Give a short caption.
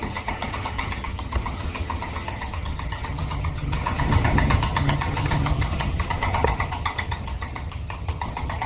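Rapid, continuous mechanical clicking from the battery-motor wind-up key mechanism of a clockwork-automaton costume.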